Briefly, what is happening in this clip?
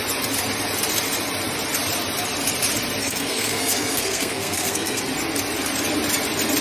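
Spiral automatic stone bead milling machine running steadily as a wet grinding mix: water running and stone beads rattling and clicking, with the machine's drive running beneath.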